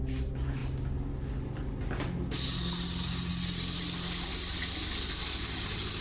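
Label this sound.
water tap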